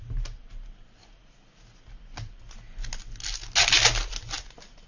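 Hockey trading cards flipped and slid through the hands: a few soft clicks and rustles, then a loud papery rustle about a second long, starting some three and a half seconds in.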